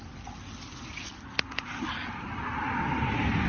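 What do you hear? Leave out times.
Dry grass and leaves rustling as a hand pushes through them, with a few small sharp clicks and snaps.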